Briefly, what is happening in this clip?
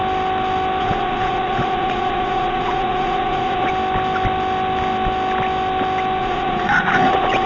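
Steady electrical hum from a nest-box camera.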